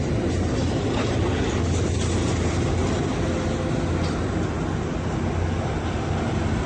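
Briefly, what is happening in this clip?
Diesel engines of tracked excavators running steadily under load as they work collapsed-building rubble, with a few sharp knocks now and then.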